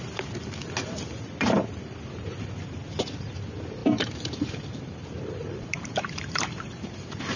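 Bamboo pieces being handled and pushed into shallow, weedy marsh water: a few scattered light knocks and small splashes, the two loudest about one and a half and four seconds in.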